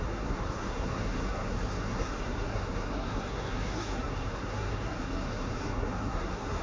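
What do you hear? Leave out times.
Truck-mounted airfield ground power unit running steadily, supplying power to the parked jet through its cable: a constant low engine drone with a faint steady high whine above it.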